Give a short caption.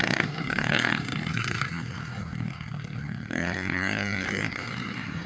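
Motocross bike engines revving and running on a dirt track, their pitch rising and falling as riders work the throttle.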